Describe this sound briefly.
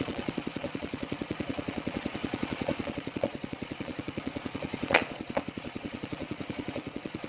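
Engine-driven circular sawmill running with a rapid, steady engine pulse while its blade rips coconut-trunk planks.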